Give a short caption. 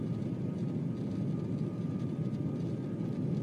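Airliner cabin noise on the landing approach: a steady engine rumble and rush of air with a thin, steady whine above it.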